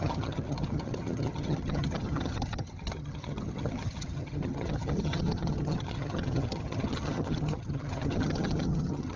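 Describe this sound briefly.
Mountain bike riding over a rough, stony singletrack: tyres rolling over loose stones, with frequent short rattles and knocks from the bike, under steady wind rumble on the microphone.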